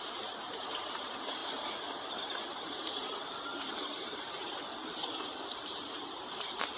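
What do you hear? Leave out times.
Steady, high-pitched chorus of insects trilling without a break.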